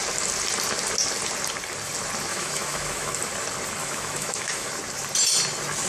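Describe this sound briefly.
Green chickpea tikkis deep-frying in hot oil.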